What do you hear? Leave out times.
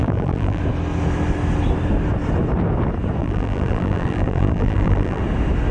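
Wind buffeting the microphone of a small motor scooter on the move, over its engine and road noise.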